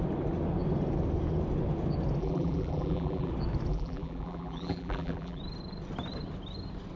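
Steady low rumble of wind and tyres from riding slowly along a paved road in an open vehicle. A run of short high chirps comes in from about halfway through, repeating irregularly.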